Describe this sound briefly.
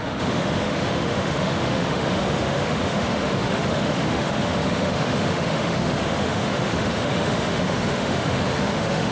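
Athabasca River rushing over rapids.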